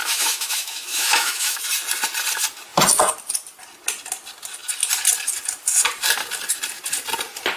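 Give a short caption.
Handling noise: paper rustling.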